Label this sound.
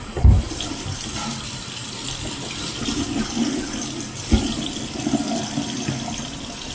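water tap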